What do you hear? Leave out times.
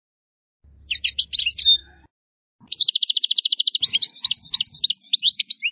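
European goldfinch singing.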